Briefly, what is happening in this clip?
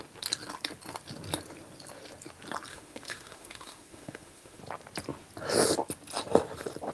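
Close-miked chewing and biting on chicken feet: irregular sharp clicks throughout.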